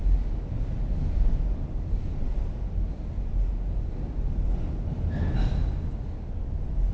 On the trestle bridge of Tanyard Creek Park, which passes directly under a set of active railroad tracks. I arrived here just in time to record a train passing overhead, which can be heard as a low rumble with occasional banging and scraping. Other visitors passed through this area as well. The creek has a very faint trickle which can be heard when the train slows down and eventually halts.
[Tascam Dr-100mkiii & Primo Clippy EM-272]